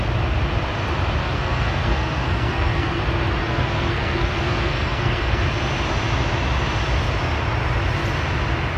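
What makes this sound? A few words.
jet engine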